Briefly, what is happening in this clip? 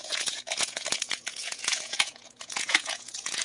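A Pokémon trading card booster pack's foil wrapper being torn open and crinkled in the hands.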